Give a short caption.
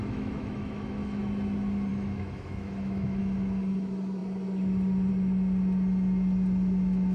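Boeing 717's rear-mounted Rolls-Royce BR715 turbofans heard from the cabin at taxi power: a steady low drone that pulses in and out at times.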